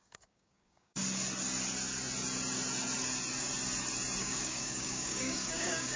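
A carpet-cleaning extraction machine's motor starts running abruptly about a second in, then holds a loud, steady hum and hiss.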